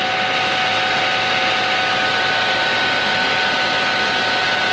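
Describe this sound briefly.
Cabin noise inside a Sikorsky S-76 twin-turbine helicopter in flight: a steady rush of rotor and engine noise with several high, steady turbine whine tones.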